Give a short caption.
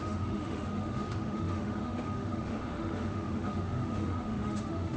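Light, scattered metal ticks as a feeler gauge blade is worked into a piston ring's end gap inside the cylinder bore, over a steady background hum with a constant high whine.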